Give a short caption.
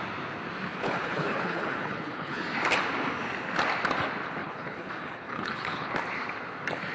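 Ice hockey play: a steady scraping hiss of skates on the ice with several sharp cracks and clacks of sticks and puck.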